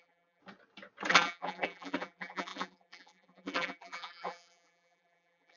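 Art supplies being handled on a desk: a series of irregular knocks, clicks and rustles as a pen is picked up, stopping about four and a half seconds in.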